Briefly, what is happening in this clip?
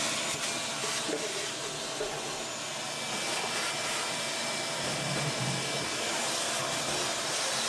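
Shop vac running steadily with a faint whine over the rushing air, its hose sucking ash out of a pellet smoker's ash pot.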